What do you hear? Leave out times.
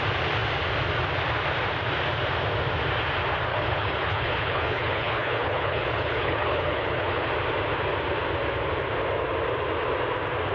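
GE90 jet engines of a Boeing 777-300ER landing and rolling out.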